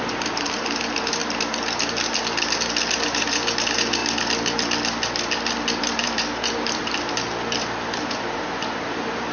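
Red plastic Q-Babylon Tower fidget spinner spinning down: a rapid run of plastic clicking that slows and thins out as the spin dies, stopping about eight and a half seconds in, with one last click after.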